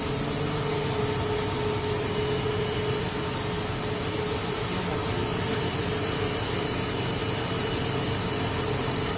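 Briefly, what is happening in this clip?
Mori Seiki SL-65 CNC lathe's 37 kW spindle motor running steadily on a replacement INVT frequency inverter: an even whirring hum with a thin high whine over it. The drive is in forward run, the sign that the swapped-in inverter is driving the motor properly.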